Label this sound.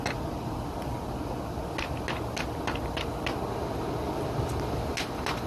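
clicks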